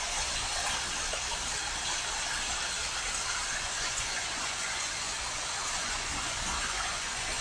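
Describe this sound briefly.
Steady background hiss with a low hum, the room tone of a desktop recording microphone. A few faint clicks come through.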